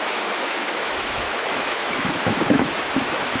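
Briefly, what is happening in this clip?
River water rushing steadily.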